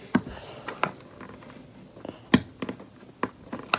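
Several sharp clicks and taps of small plastic paint pots being handled on a tabletop, the loudest about two and a half seconds in.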